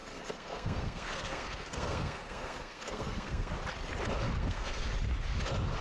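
Wind buffeting an action camera's microphone during a ski run, as low gusty rumbles over a steady hiss. The rumbles start about a second in and grow heavier from about four seconds.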